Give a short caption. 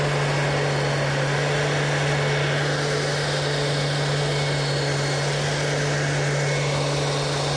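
Engine of a railway utility track vehicle (UTV) running steadily at a constant pitch during rail unloading.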